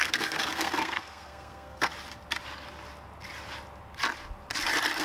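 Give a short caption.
Hand trowel scooping dry refractory cement mix and stirring it into water in a plastic bucket: a run of short gritty scrapes of the blade through the powder and against the bucket.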